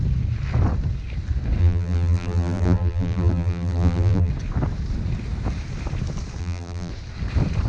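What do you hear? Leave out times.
Wind buffeting the action camera's microphone in a steady low rumble, over the repeated scrape and hiss of skis turning on snow.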